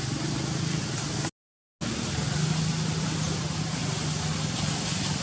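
A steady low engine hum over outdoor background noise. The sound cuts out completely for about half a second, about a second in.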